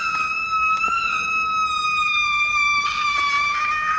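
A young man's long, high-pitched scream, held as one unbroken note that sags slightly in pitch and rises again near the end.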